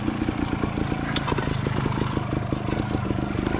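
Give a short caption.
Trials motorcycle engine running steadily as the bike is ridden over rocky ground, with a few brief knocks and clatter from the bike over the rocks.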